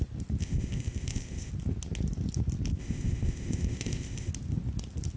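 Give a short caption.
Log campfire burning: scattered sharp crackles and pops of the wood over a low, fluttering rumble of the flames.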